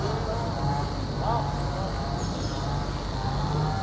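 Steady low hum of a distant farm tractor engine running, with faint far-off voices.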